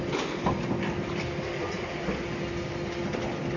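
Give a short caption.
Hydraulic scrap-metal baling press running with a steady hydraulic hum as its pressing block lifts and a hinged chamber lid swings open.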